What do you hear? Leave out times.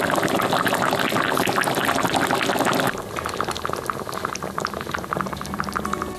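Sundubu jjigae (Korean soft tofu stew) boiling hard in a pot: a dense, steady crackle of bubbles bursting.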